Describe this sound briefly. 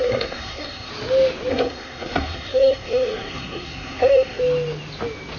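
Knocks and thumps of feet on a wooden shed's corrugated roof and loose boards.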